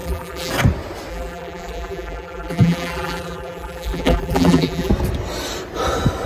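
Plastic storage-tub enclosure being handled: its lid and latches clack and scrape as it is opened, with several sharp knocks, the loudest pair about four and a half seconds in.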